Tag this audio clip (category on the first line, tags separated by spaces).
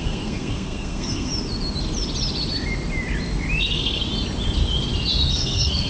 Soundscapes > Nature
phenological-recording soundscape field-recording data-to-sound Dendrophone alice-holt-forest nature weather-data modified-soundscape artistic-intervention raspberry-pi sound-installation natural-soundscape